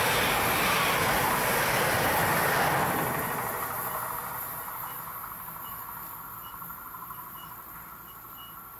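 A train rolling past on the line. The loud rolling noise stays level for about three seconds, then fades steadily as the train moves away.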